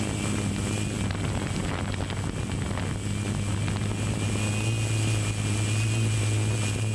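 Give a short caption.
Multirotor drone's motors and propellers running steadily in a hover, heard close up from the onboard camera: a steady low hum with a thin high whine above it, and wind buffeting the microphone.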